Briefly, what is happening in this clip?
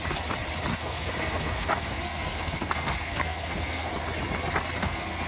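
Caterpillar C15 diesel semi-truck engine with straight-pipe exhaust, running steadily under way at road speed, mixed with rushing wind and road noise.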